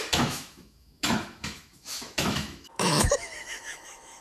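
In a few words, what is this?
dog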